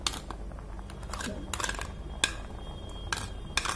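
Metal spoon scraping and tapping grated onion off a plastic bowl into a steel pot of boiling water: a series of short clinks and scrapes at uneven intervals.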